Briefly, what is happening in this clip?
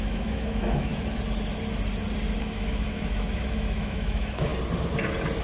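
Distant SANY excavator's diesel engine running as a steady low rumble.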